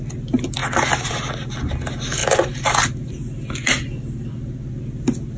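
Paper sticker strip being peeled from its backing and handled: a few short, papery tearing and rustling sounds, then a single sharp tap a little after three and a half seconds in.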